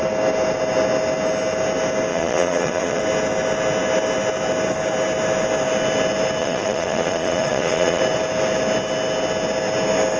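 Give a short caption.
Steady jet engine noise heard inside an airliner cabin in flight, with a steady hum-like tone running through the roar.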